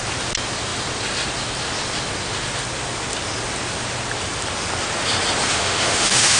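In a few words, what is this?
fabric rustle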